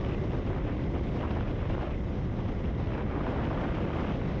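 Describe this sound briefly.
Steady, heavy wind noise on the microphone of a moving motorbike, with the ride's road and engine noise underneath.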